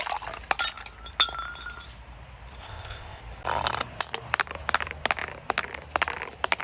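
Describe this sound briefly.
Glass bottles breaking and crunching.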